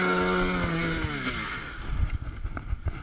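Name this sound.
motorcycle engine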